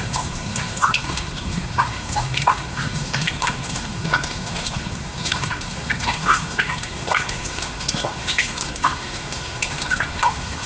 Recording from deep within a large shelter cave in Don Robinson State Park. St. Louis entrepreneur Don Robinson, creator of Jyro Cola and Off stain remover, bequeathed his land in what was once remote Jeffco to the Missouri state park system. His bachelor hillbilly hideaway contained a cement pond where he would entertain weekend guests surrounded by stone arches rescued from the former Gaslight Square entertainment district of St. Louis. In an underground bunker with views into the swimming pool, he produced his soft drink and stain remover. The bunker, pool and arches have been replaced by a scenic overlook. His 100 year old stone house still stands, though I suspect it will likely succumb to becoming a rental facility, hosting weddings, with the beautiful LaBarque Hills serving as the photogenic background to the festivities. A nausea-inducing roller coaster of a ride will get you and your passengers to the park in Byrnesville.
Missouri, United States, 15 May, ~15:00